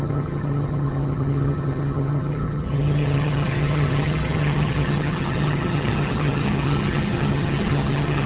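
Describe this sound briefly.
Kubota compact tractor's diesel engine running steadily at low revs.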